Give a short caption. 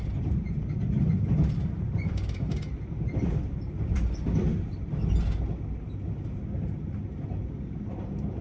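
Cabin noise of an electric limited express train running at speed: a steady low rumble from wheels and rails, with scattered clacks and knocks.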